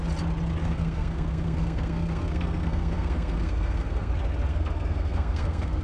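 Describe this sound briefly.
UTB 445 tractor's diesel engine running steadily while driving along the road, heard loud from inside the cab.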